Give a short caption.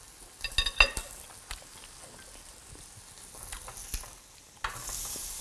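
Utensils clicking and tapping against a plate while eating.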